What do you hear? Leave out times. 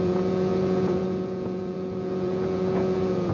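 Jon boat's motor running steadily at cruising speed, with wind on the microphone.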